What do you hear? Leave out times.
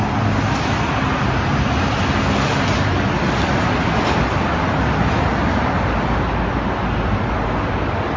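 Steady rumble of road traffic.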